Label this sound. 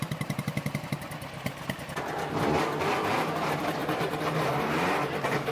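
vehicle engine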